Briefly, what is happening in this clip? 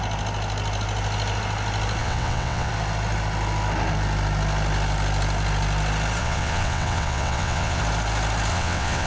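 Diesel farm tractor engine running steadily under load while its rotary tiller churns the soil.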